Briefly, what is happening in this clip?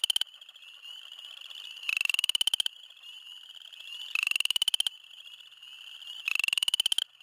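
Western chorus frog calling.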